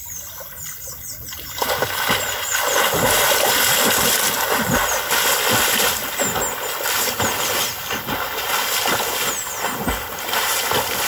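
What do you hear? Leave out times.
Water splashing from a person swimming in a lake.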